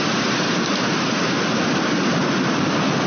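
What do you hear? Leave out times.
SpaceX rocket launch roar: a loud, steady rumble and hiss of the engines at liftoff.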